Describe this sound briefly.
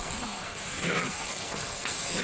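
Sliced onions and spices sizzling in hot oil in a large iron kadai, stirred with an iron ladle.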